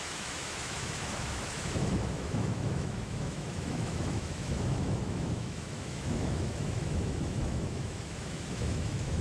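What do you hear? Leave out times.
Heavy rain from a sudden summer thunderstorm pours down in a steady hiss.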